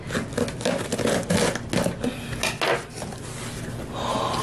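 Packaging being opened and handled: a quick run of crinkling, crackling and tearing sounds that eases into a softer rustle after about three seconds.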